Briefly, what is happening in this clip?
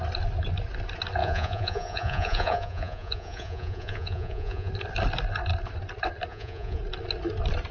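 Bicycle being ridden over a rough path: the bike rattles, with many irregular clicks and knocks over a steady low rumble.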